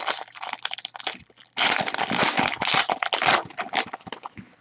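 Foil trading-card pack wrapper being torn open and crinkled by hand, a run of crackling rustles that is loudest in the middle and fades out near the end.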